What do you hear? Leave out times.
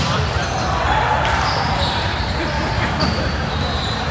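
Busy indoor volleyball gym: balls bouncing and being hit on the hard court floor across several courts, with players' indistinct chatter and calls echoing in the hall. A few short, high squeaks of shoes on the court stand out now and then.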